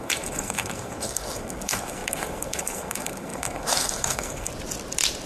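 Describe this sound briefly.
Small dry twigs snapping by hand, about eight sharp cracks at irregular intervals.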